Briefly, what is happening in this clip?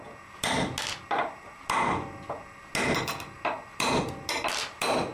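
Hand-chipping of a black granite plaque's edge: about twenty sharp, irregular strikes of a hammer on a chisel knocking off chips.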